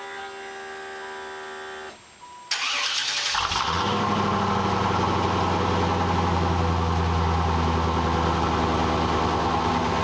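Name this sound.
car engine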